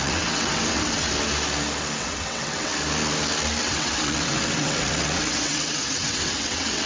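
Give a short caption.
Karcher K3 Compact electric pressure washer running and spraying.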